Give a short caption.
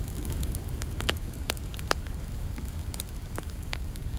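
Wood fire crackling and popping in a folding metal camp stove over a steady low rumble.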